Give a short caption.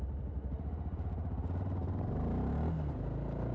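Honda XRE 300 Rally's single-cylinder engine with its stock exhaust, running under way.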